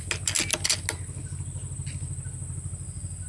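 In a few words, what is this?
air rifle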